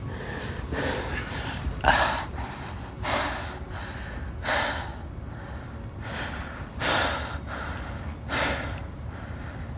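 A man breathing hard in a series of loud, gasping breaths, spaced unevenly about one to two seconds apart, over a faint steady background hum.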